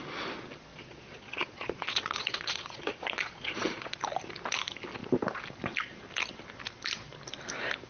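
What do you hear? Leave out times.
A person chewing close to the microphone.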